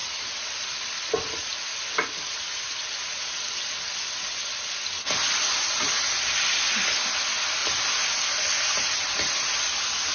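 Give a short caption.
Boneless chicken pieces sizzling as they fry in hot desi ghee in a nonstick wok, stirred with a wooden spatula that knocks against the pan a few times.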